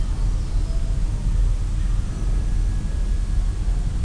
Baxtergate, Whitby, UK - inside ... St Ninians Church ... outside ... Whitby ...
inside ... St Ninians Church ... outside ... Whitby ... lavalier mics clipped to sandwich box ... bird calls ... herring gull ... dunnock ... background of voices and traffic ...
22 February 2019, 09:30